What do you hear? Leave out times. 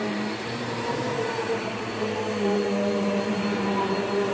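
Bissell PowerForce Helix upright vacuum with a 10-amp motor: a click.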